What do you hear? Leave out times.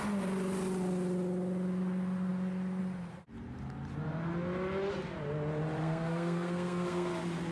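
Car engines heard one after another as they drive past on a street, joined by hard cuts.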